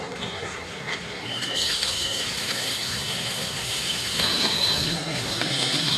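Light metallic clicks as wheel nuts are threaded onto a van's steel wheel studs by hand, over steady outdoor background noise with a thin, high, steady whine that grows louder about one and a half seconds in.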